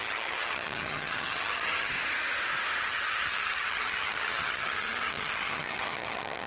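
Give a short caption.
Natural gas venting from a compressor station's vent stack during a blowdown: a loud, steady rushing hiss that swells and eases slowly in pitch.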